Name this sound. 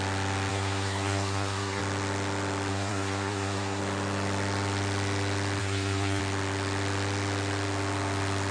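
paramotor engine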